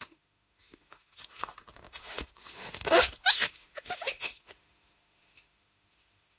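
Handling noise of a cardboard presentation box as a glass perfume bottle is lifted out of its insert: a run of crinkling, scraping and clicking over a few seconds, loudest about two and a half seconds in.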